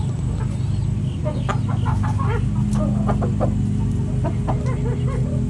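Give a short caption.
Chickens clucking, a rooster and hen making short scattered calls, over a steady low hum.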